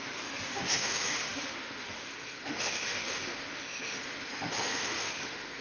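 Automatic triangle nylon tea bag packing machines running, with a steady mechanical clatter and a hissing burst about every two seconds, three times, on each cycle.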